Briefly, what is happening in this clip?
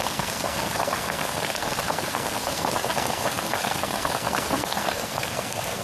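Chicken wings in a thick sauce sizzling and bubbling in a frying pan over a wood fire, a steady hiss full of small pops and crackles.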